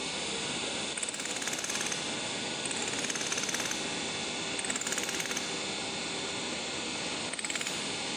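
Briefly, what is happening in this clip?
A steady, loud rushing noise of workshop machinery running. Over it come a few short, high, falling squeaks and a couple of light taps as the welded sheet-metal letter is handled on the bench.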